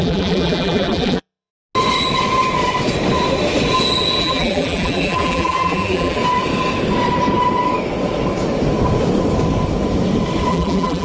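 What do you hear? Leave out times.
Kalka–Shimla narrow-gauge toy train running along the track, heard from the carriage window as a loud, steady rumble and clatter.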